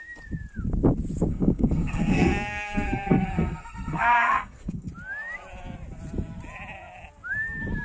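A flock of sheep and goats bleating, with several calls one after another. The longest is a wavering bleat that starts about two seconds in and lasts over a second.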